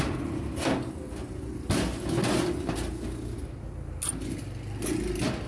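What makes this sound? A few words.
power tool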